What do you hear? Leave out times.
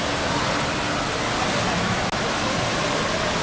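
Steady rush of running water at a water-park play structure and slides, with faint children's voices underneath.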